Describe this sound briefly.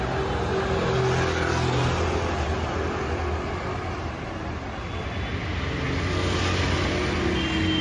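Steady road traffic.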